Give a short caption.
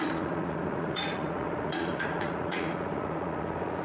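Metal-on-metal hammering and tool clinks at a dump truck's rear wheel brake: dozens of sharp, irregular strikes, some ringing briefly, over a steady low hum.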